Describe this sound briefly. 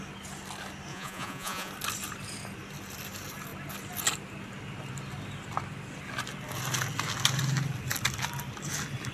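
Plastic toy backhoe loader's bucket scraping and scooping through gravel and sandy dirt.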